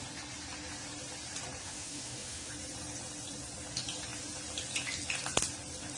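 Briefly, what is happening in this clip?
Hot oil sizzling steadily in a steel kadhai as a masala poori deep-fries.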